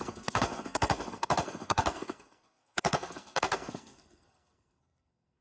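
Handgun shots fired in quick succession: a rapid string of shots, then after a short pause two more shots about half a second apart.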